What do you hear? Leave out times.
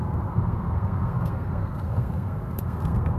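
Road and tyre noise heard inside the cabin of a Lucid Air Dream Edition electric sedan while driving: a steady low rumble with no engine note.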